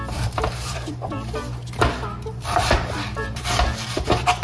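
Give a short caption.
A Dexter knife slicing raw beef on a plastic cutting board, its blade knocking sharply on the board now and then.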